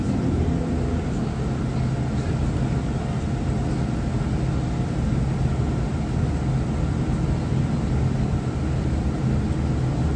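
Shuttle van running: a steady low engine and road rumble with a faint hum, unchanged throughout.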